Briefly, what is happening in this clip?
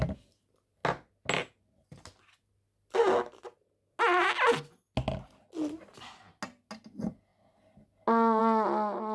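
Trumpet played by a beginner.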